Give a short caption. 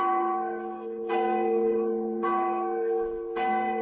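The large church bell of St. Joseph and St. Adalbert, a bronze bell of about 559 kg cast by the Fischer brothers of Trnava and tuned roughly to F-sharp, swinging and ringing on its own.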